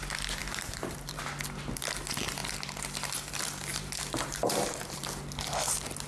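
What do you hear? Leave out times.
Plastic snack wrappers crinkling and crackling in irregular bursts as they are pulled open by hand, close to a clip-on microphone.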